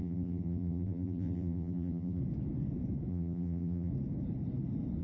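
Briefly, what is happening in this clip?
Airliner cabin noise in flight: a steady, low, even rumble of engines and airflow heard at a window seat.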